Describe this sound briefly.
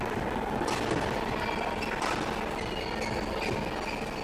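Badminton rackets striking the shuttlecock in a rally.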